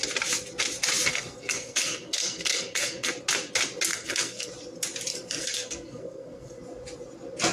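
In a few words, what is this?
paper packet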